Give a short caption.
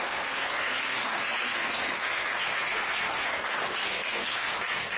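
Audience applauding steadily.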